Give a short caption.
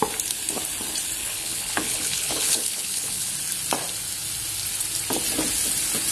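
Chopped onion, garlic and scallions sizzling in butter and oil in a metal pot. A wooden spatula scrapes and knocks irregularly against the pot as the mix is stirred.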